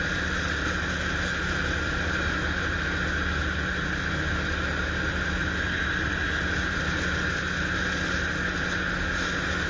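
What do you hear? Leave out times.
Storch light aircraft's engine and propeller running steadily at full power as it climbs out after takeoff, heard from inside the cockpit: an even low drone with a steady high whine over it.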